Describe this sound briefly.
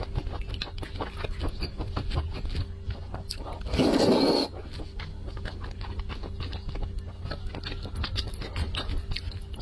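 Close-miked eating of soft, slippery wide noodles in chili sauce: wet chewing and mouth clicks throughout.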